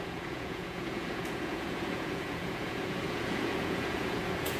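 Steady background hiss, then near the end a sharp crack from a shot of an MB03 L96A1 spring-powered airsoft sniper rifle, the BB striking the cardboard-backed paper target.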